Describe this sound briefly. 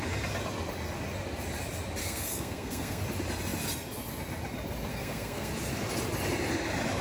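Double-stack intermodal container train's well cars rolling past at track speed: a steady, loud rumble of steel wheels on the rails.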